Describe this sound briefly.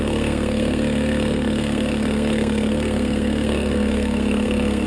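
Quad (ATV) engine heard from on board over a rough dirt track.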